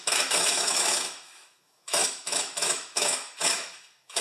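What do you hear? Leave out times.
Cordless drill with a socket run in repeated short bursts on the snowblower's skid-shoe bolts, which are not coming loose.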